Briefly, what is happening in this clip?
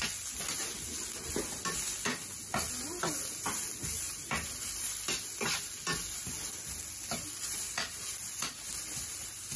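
Sliced onions, garlic and carrots sizzling in a stainless steel skillet as they are stir-fried.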